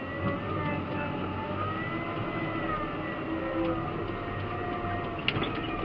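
Caterpillar 966K wheel loader heard from inside its cab: the diesel engine and hydraulics run steadily, their pitch rising and falling as the bucket is worked. A few sharp clicks come a little past halfway.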